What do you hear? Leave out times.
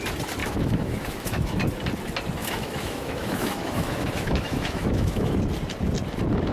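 Strong wind buffeting the microphone in a heavy, gusting rumble. Scattered light clicks and knocks run through it.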